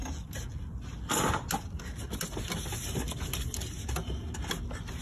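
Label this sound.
hand tools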